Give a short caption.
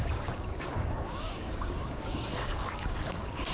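Sea water splashing and lapping as snorkelers swim and kick at the surface, with small splashes and a low, uneven rumble underneath.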